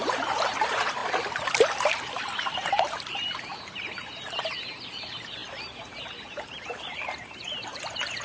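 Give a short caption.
Water trickling and splashing with small drips.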